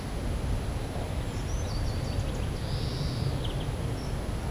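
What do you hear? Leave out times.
Small birds at a feeder chirping and calling.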